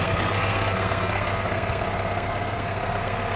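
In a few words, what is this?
tractor engine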